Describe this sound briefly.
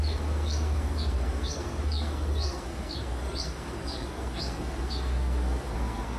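Brown-throated sunbird singing.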